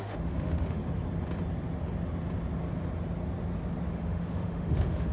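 Steady low rumble of a moving road vehicle heard from inside the cabin as it crosses a bridge, with a brief knock about five seconds in.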